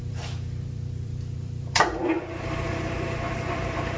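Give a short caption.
1942 South Bend lathe running with a steady motor and drive hum.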